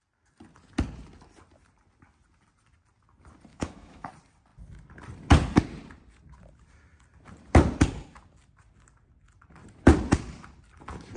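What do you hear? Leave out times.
Kicks and strikes smacking a handheld speed target kick paddle, a long run of sharp slaps. Many come in quick pairs or short runs with brief pauses between.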